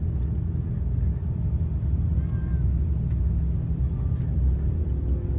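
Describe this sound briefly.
Cabin noise inside an Airbus A350-900 during takeoff and climb-out: a loud, steady low rumble from its Rolls-Royce Trent XWB engines and the airflow.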